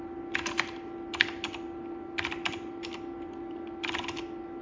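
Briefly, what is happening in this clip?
Typing on the keyboard of a Dolch PAC 60 portable computer.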